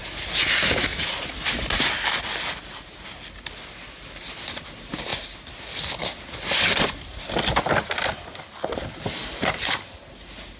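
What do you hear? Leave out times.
Handling noise close to the microphone: a few sharp taps and clicks.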